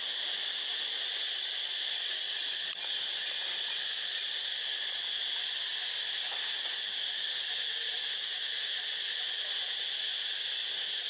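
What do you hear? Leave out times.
Outdoor background with a faint hiss and a few brief high calls.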